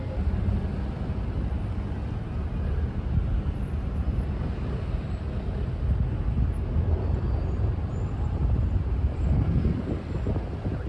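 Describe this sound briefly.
Busy city street traffic: the steady rumble of black cabs, cars and red double-decker buses running past.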